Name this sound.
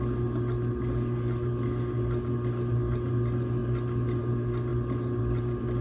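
pottery wheel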